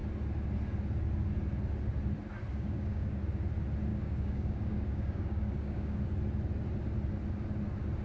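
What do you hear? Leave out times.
Tugboat's diesel engine running, a steady low drone with a constant hum, and a few faint clicks here and there.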